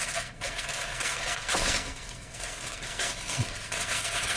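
Plastic packaging crinkling and rustling with small kitchen clatters as food items are handled, and one louder knock about two seconds in.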